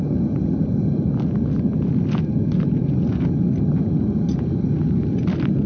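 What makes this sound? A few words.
gas burner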